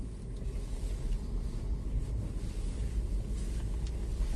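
Low, uneven rumble inside a Renault Kaptur crawling over a muddy, rutted dirt road in two-wheel drive: the engine, tyres and suspension working over the ruts and puddles.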